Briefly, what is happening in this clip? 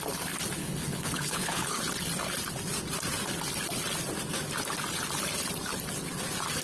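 A dried block of red dirt crumbling in the hands into water in a plastic basin: dry crackling as it breaks, and pieces dropping in with trickling, splashing and sloshing of muddy water.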